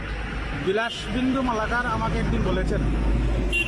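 A motor vehicle passing close by on the road: a low engine rumble that builds about a second in and is heaviest in the second half, under a man's speech.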